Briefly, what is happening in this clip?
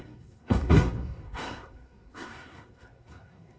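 Electric wood router running at full speed while cutting a round window into a small wooden block, a steady high whine with hiss.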